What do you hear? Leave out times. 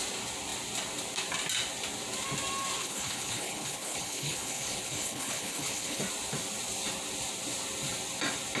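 Small fish and onion frying in a skillet, a steady sizzle.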